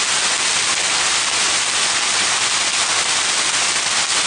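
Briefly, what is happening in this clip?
Soft, steady rain: an even hiss of many drops, with an occasional single drop ticking a little louder.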